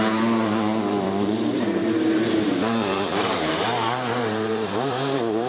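Sidecar motocross outfits' engines at race speed, the revs rising and falling again and again as they power through the turns. The sound changes abruptly about two and a half seconds in.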